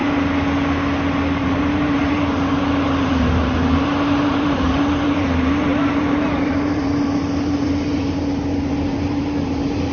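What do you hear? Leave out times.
JCB tracked excavator's diesel engine running steadily while the bucket digs into the earth pile; its note dips briefly several times.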